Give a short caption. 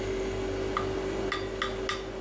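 A valve coated in marking blue tapped repeatedly against its freshly cut seat in a Toyota 3S-GE cylinder head to mark the seat contact area.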